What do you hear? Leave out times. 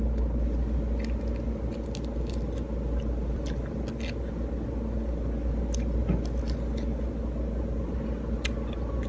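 Pomelo segments being peeled and eaten: scattered small clicks and crackles of the membrane tearing and of biting and chewing, over a steady low hum.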